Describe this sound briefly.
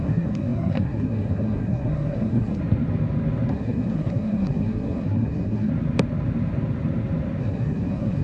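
Airbus A380 cabin noise on approach: a steady low rumble of the engines and airflow heard inside the passenger cabin.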